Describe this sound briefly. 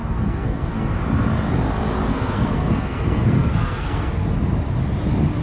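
City street traffic: cars running and passing.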